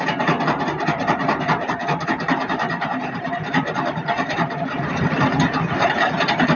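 Kobelco SK380XD excavator's diesel engine and hydraulics working under load as the loaded bucket swings over a dump truck, a steady fast, even rasping clatter.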